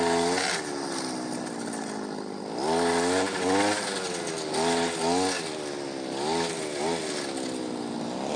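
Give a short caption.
Petrol brush cutter (string trimmer) cutting meadow grass.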